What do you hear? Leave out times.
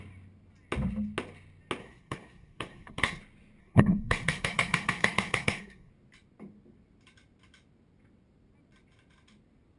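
Glock 17 Gen 4 9mm pistol shots.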